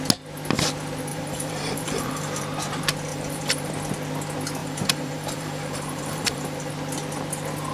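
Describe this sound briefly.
Small aquarium filter running with a steady low hum and light water trickling.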